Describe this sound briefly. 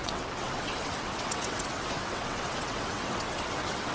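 Rain: a steady, even hiss with many scattered sharp drop ticks. It is used as the masking track of a subliminal audio.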